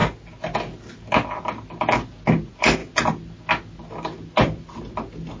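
Light plastic clicks and taps of SATA cables and their connectors being handled and pushed into a motherboard SATA port: a run of irregular short clicks, the sharpest about two and a half seconds in.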